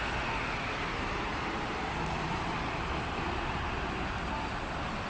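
Steady road traffic noise: a continuous rumble of passing cars with no distinct single event.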